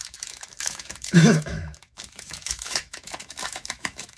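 Foil wrapper of an Upper Deck Series One hockey card pack crinkling and tearing as it is opened by hand. A short hummed vocal sound comes about a second in.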